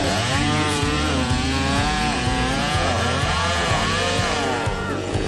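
Two-stroke chainsaw cutting through a fallen tree trunk. The engine pitch rises and falls again and again as the throttle is worked and the chain bites into the wood, and it drops away near the end.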